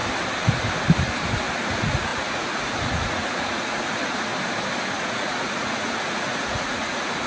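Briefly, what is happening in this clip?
Waterfall spilling down a granite rock face into a plunge pool: a steady, even rush of falling water.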